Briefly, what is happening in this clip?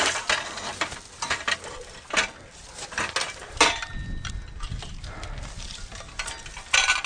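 Scrap metal clinking, knocking and clattering as it is handled.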